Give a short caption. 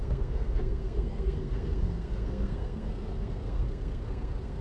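Wind noise buffeting a GoPro's microphone while riding a bicycle, with a steady hum underneath.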